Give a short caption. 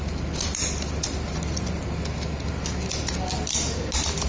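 The tip of a boning knife cutting through meat and membrane around the hip bone of a veal leg: a series of short, irregular clicks and scrapes as the blade works.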